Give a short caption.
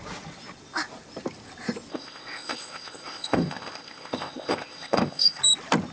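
Wooden rowboat being rowed: oars knocking against the boat and splashing in the water, with short high chirps now and then.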